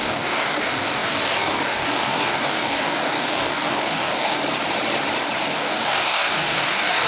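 Heavy rain falling steadily, an even rushing hiss that cuts in suddenly just after the start.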